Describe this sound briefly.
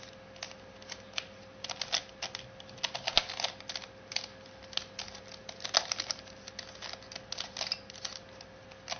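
A plastic 3x3x3 mirror cube (an irregular shape-shifting Rubik's-type cube) being turned by hand during a solve: quick, irregular clusters of clicks and clacks as its layers snap round.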